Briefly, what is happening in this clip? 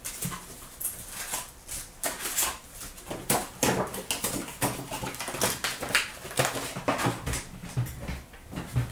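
Upper Deck hockey card packs being torn open by hand, their wrappers crinkling and crackling, with cards being handled.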